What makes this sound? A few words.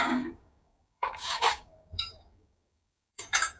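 wrench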